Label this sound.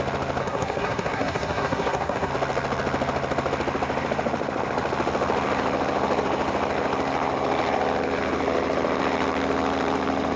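engine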